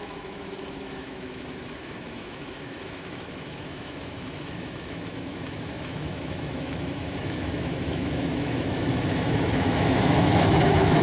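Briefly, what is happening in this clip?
Electric locomotive hauling an intercity passenger train, coming in and slowing to a stop at a platform.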